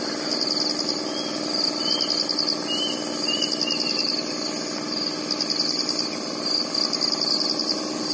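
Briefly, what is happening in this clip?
Insects chirping.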